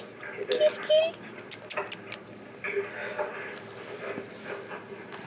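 A kitten mewing briefly, a short rising call about half a second in, amid a run of sharp clicks and taps in the first half.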